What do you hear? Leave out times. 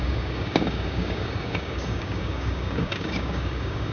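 Small clicks and taps of a SATA data cable being handled and pushed onto a hard drive's connector.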